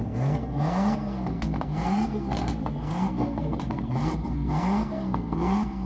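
Drift car's engine revved in quick repeated blips, rising and falling in pitch about one to two times a second, with sharp exhaust crackles between the blips.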